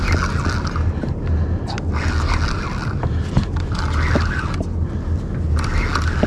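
Spinning reel being cranked in several short bursts, each under a second, with pauses between, as a lure is worked back. A steady low hum runs underneath.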